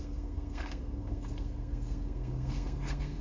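Steady low hum of a car cabin with the engine idling, and a couple of brief sips through a drinking straw about a second in.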